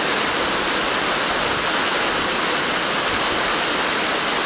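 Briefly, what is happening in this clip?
Steady rush of flowing river water, an even hiss that holds unchanged throughout.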